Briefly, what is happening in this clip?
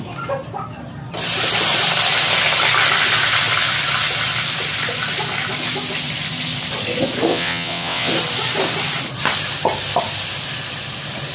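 Chickens clucking.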